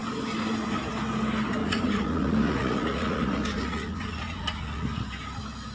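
Metal spoon stirring salt into hot water in a stainless steel bowl, with a few sharp clinks as it strikes the bowl, over a steady background hum.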